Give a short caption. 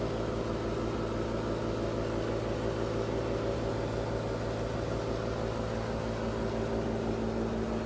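Electric posho mill running steadily as it grinds maize into flour, with a constant motor hum under a loud, even grinding noise.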